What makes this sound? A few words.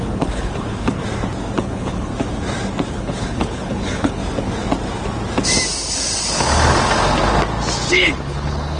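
footsteps, bus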